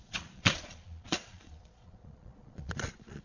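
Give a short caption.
Footsteps through dry fallen leaves and dirt on a forest trail.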